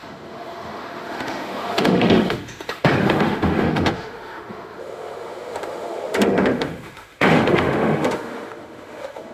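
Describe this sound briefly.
Skateboard wheels rolling over concrete in stretches, broken by several sharp clacks of the board hitting the ground.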